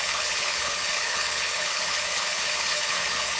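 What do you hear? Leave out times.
Film projector running: a steady motor whir with a high whine and hiss, over a low pulsing rumble.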